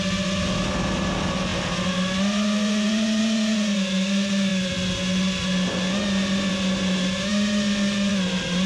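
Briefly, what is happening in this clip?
FPV quadcopter's electric motors and propellers whining steadily, the pitch dipping and rising with the throttle.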